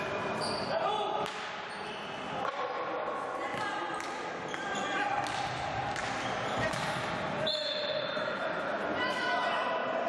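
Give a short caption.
Indoor hockey play in a reverberant sports hall: players shouting and calling out, over repeated sharp knocks of sticks and ball on the wooden floor and side boards.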